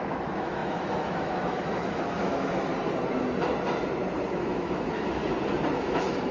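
R46 subway train pulling into an underground station and rolling past along the platform: a steady rumble of wheels on rail, a little louder through the middle, with a couple of brief sharper clicks about three and a half and six seconds in.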